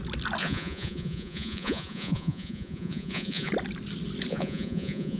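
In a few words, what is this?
water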